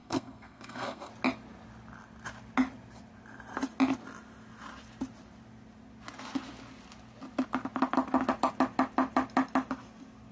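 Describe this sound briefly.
Kitchen utensils clicking and knocking against a bowl while brown sugar is measured out: scattered single taps and clatter.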